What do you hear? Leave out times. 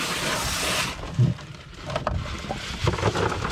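Hissing rush of water, with a few knocks and thumps as fish are shifted about in a boat's fiberglass fish box.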